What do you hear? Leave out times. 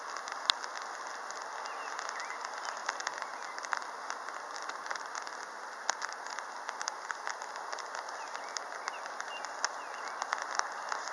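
Steady outdoor hiss dotted with many faint, irregular ticks and clicks.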